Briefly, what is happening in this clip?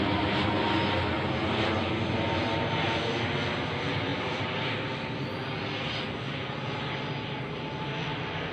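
Airplane engines droning overhead as the plane flies past.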